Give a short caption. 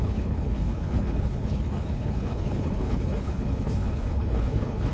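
Scania coach under way: a loud, steady engine and road rumble.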